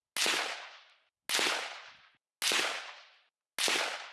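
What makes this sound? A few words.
rifle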